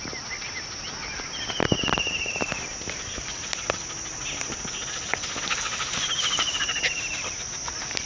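Outdoor ambience over grass: a steady high hiss, and twice a short chirping trill that falls in pitch, about two seconds in and again near seven seconds. A few sharp knocks come through, the loudest just before the first trill.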